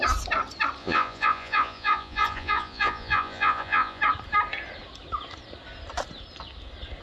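Domestic fowl calling in a faint, even series of short pitched notes, about three or four a second, stopping about four and a half seconds in.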